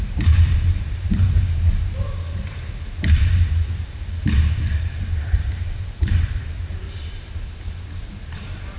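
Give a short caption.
A basketball bouncing in irregular thuds on a hardwood gym floor, echoing in a large hall, mixed with short high sneaker squeaks from players running on the court.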